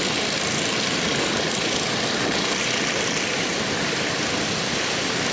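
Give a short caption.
Heavy surf breaking and washing ashore, with strong wind buffeting the microphone, making a loud, steady roar that swells and eases slightly.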